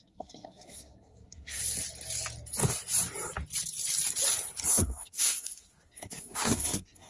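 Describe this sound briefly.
Crinkling and rustling of clear plastic protective wrapping on new truck seats, in bursts.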